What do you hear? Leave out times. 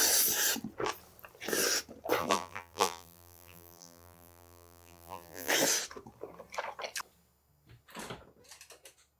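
Close-miked eating sounds from a mukbang: a spoon working in a brass bowl of bibimbap, bites and chewing, in short separate bursts.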